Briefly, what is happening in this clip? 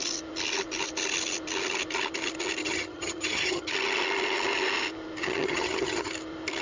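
Wood lathe running with a steady hum.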